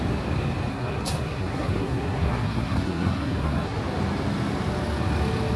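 Busy city road traffic: a steady, dense rumble of engines and tyres, with a sharp click about a second in.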